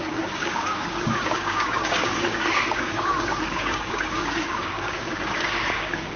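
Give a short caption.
Water running and trickling steadily in a shallow pool.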